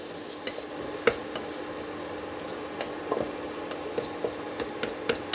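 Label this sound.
frying pan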